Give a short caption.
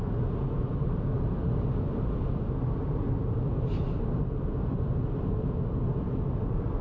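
Steady road and engine noise inside the cabin of a Toyota Yaris cruising at about 65 mph on a dual carriageway.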